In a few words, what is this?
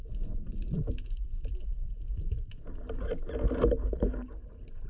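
water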